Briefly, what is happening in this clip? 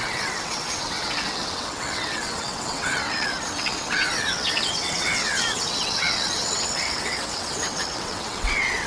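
Wild birds singing and calling.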